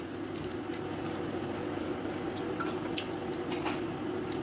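Occasional light clinks and taps of a metal spoon and fork against a small glass bowl and clear plastic food containers while eating, over a steady low hum.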